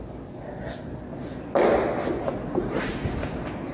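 A single thump a little before halfway through as hands and knees land on a gym exercise mat, followed by a few light taps and shuffling on the mat.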